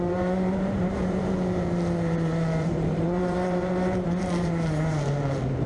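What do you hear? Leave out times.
Peugeot 106 Maxi Kit Car's four-cylinder rally engine heard on board, revving up and falling back again and again as the car accelerates, shifts and slows through the course. Its pitch climbs in long sweeps and drops sharply at the shifts.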